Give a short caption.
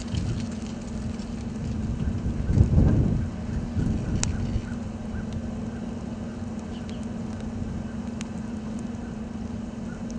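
Food sizzling on a small grill's grate and in a cast-iron skillet, with scattered crackles and pops over a steady low hum.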